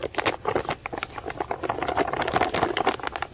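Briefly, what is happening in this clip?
Foil-lined freeze-dried meal pouch crinkling and rustling as it is handled and opened.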